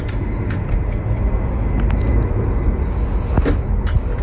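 Low, steady rumble of an easyJet airliner's jet engines, with a few light clicks over it.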